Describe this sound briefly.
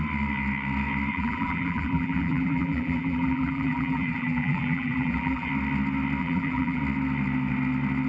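Tricopter's three electric motors and propellers whining steadily, recorded from the onboard camera, the pitch dipping and rising slightly with throttle changes.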